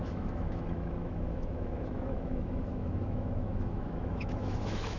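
Boat engine running steadily at low speed, a constant low hum. A brief rush of hiss comes near the end.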